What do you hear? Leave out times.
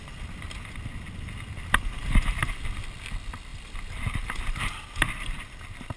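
Mountain bike descending a dirt forest trail: tyres rolling over earth and roots.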